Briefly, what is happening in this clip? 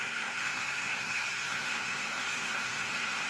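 Electric hand blender on a jug attachment running steadily with a high motor whine, blending a thick banana and milkshake mix.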